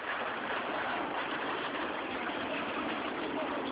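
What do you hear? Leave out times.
Tsunami floodwater rushing through a town, a loud steady noise of churning water with crackling and crashing debris.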